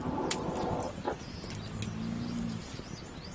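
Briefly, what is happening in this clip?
Rustling as a bundle of wild asparagus stalks is handled.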